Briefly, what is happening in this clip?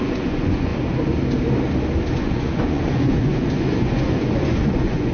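Ride noise inside a DB n-Wagen passenger coach running at speed: a steady rumble of wheels on rails with scattered clicks from the track.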